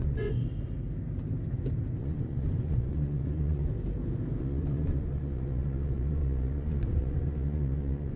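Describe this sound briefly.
Car engine and tyre rumble heard from inside the cabin while driving, steady throughout.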